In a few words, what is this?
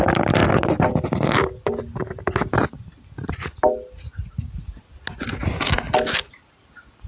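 handling noise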